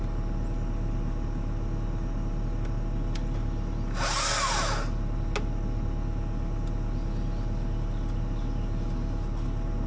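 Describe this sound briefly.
A motor running steadily.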